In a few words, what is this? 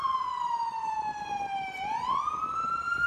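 siren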